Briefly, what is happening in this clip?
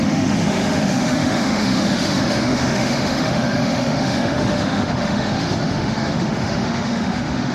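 Tractor and ROC RT 1000 belt merger running steadily as a loud, unbroken machinery drone while they gather cut wheat for silage.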